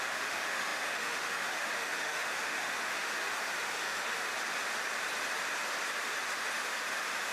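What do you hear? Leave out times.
Heavy rain pouring onto wet asphalt as a steady, dense hiss.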